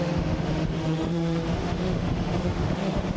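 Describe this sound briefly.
DJI Phantom 2 quadcopter's brushless motors and propellers buzzing steadily in flight, heard from the camera on board.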